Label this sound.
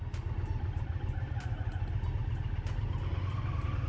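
motorcycle engine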